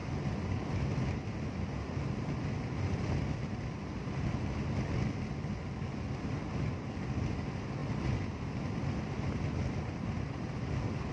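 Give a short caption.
Steady road noise inside a car's cabin at expressway speed: tyres on asphalt, engine and wind as one low, even rumble.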